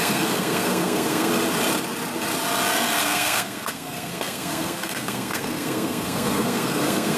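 A pack of stock car engines revving hard as the cars race past together.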